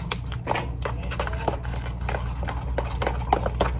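Light, irregular clicks and taps of a utensil working a thick mixture in a bowl, over a steady low hum.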